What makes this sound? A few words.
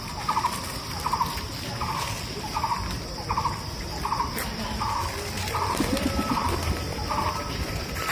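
animal call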